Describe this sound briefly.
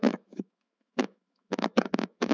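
Stylus tapping and scratching on a tablet screen while a formula is handwritten: short, irregular clusters of sharp clicks with brief silent gaps between them.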